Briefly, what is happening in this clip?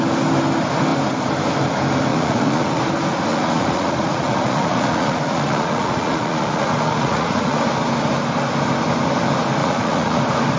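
John Deere 8R tractors working under load, pulling KMC peanut pickers with their picking machinery running: a steady drone of diesel engines and threshing machinery.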